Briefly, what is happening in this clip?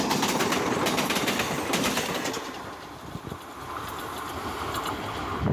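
Alco diesel locomotive's horn sounding one long, continuous blast as the express approaches at full speed.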